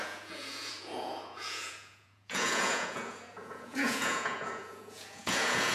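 Heavy deadlift on a bumper-plate-loaded elephant bar: the lifter's loud, forceful breaths and strain as he pulls the bar, with the bar and plates knocking on the wooden lifting platform. There are several sudden loud stretches, the last starting about five and a half seconds in as the bar comes back down.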